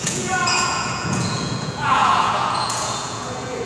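Badminton rally in a large echoing hall: several sharp racket hits on the shuttlecock and high squeaks of court shoes on the wooden floor, with a player's voice calling out about two seconds in.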